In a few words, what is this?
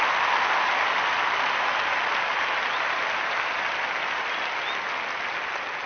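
applause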